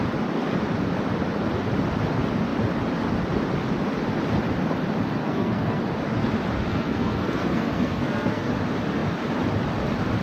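Mountain stream water rushing, a steady even wash of noise.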